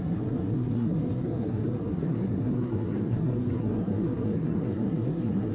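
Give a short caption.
Jet airliner cabin noise during the climb after takeoff: a steady low rumble and rush from the engines and airflow, heard through the fuselage.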